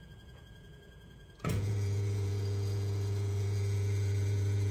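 Mahlkönig EK43S coffee grinder running empty, without beans: a click about one and a half seconds in as it is switched on, then a steady motor hum, and a second click near the end as it is switched off.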